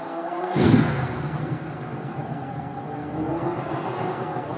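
1973 Chevrolet Camaro SS V8 engine idling, with a short rev about half a second in.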